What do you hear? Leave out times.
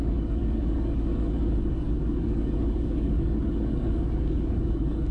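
Rotax 912 flat-four engine and propeller of an Evektor EV97 Eurostar running at low power, heard from inside the cockpit during the landing roll-out and taxi. The engine hum is steady.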